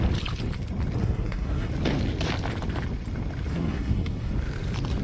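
Wind buffeting the microphone: a steady low rumble, with a few faint clicks scattered through it.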